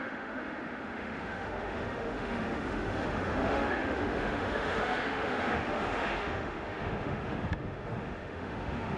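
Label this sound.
freight train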